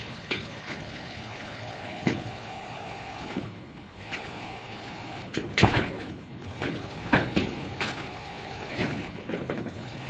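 Cordless drill driving self-drilling tek screws into corrugated metal roofing: a steady motor whine that stops briefly about three and a half seconds in and comes back in stretches. Sharp metallic clacks and knocks on the sheet run over it, the loudest about five and a half seconds in.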